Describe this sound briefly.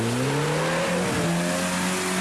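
Off-road 4x4's engine revving hard through a muddy water crossing.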